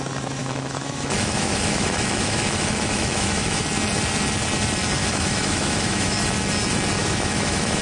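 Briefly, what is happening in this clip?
Steady droning of the spinning rotors of a rotor aircraft hovering overhead, a held hum with overtones.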